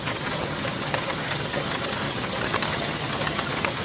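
Light rain falling steadily on flat concrete rooftops: an even hiss with many small ticks of single drops landing close by.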